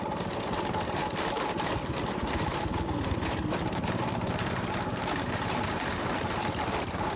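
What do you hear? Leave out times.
Engine of the vehicle carrying the camera running steadily as it travels along a dirt road, a fast, even chugging.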